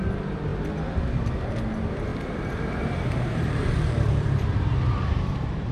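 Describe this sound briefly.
Street traffic.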